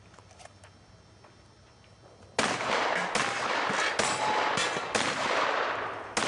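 Shotgun firing 00 buckshot: a rapid string of about five loud shots, starting about two and a half seconds in, each echoing into the next.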